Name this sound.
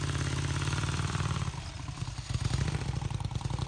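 motorcycle engine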